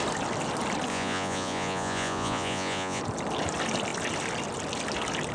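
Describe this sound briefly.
Muddy water pouring and trickling from a tilted plastic bucket into a tub of muddy water, as the slimes water is decanted off the gold concentrate.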